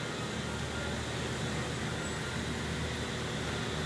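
Steady street traffic noise: a continuous din of passing motorbikes and other vehicles, with no single event standing out.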